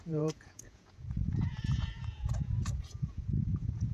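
A calf suckling at a cow's udder, with irregular low bumping and gulping from about a second in, and a faint bleat-like animal call in the middle.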